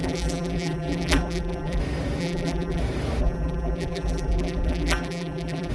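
Bread-production machinery running: a steady low rumble from the dough-sheeting conveyor and rotating oven, with two sharp knocks, one about a second in and one about four and a half seconds in.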